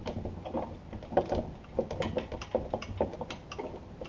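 Hitch pin being worked into a riding tractor's rear hitch: a string of short, irregular clicks and knocks. The pin is going in dry and stiff, wanting grease.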